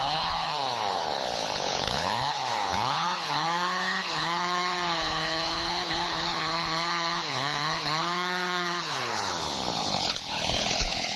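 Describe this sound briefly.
Stihl two-stroke chainsaw running throughout while cutting teak, its engine pitch repeatedly rising and falling in surges as it is revved and loaded.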